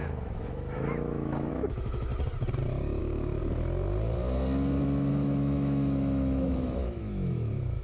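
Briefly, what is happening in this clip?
Honda motorcycle engines on a sandy dirt track, revving up and falling away several times in long sweeps of pitch.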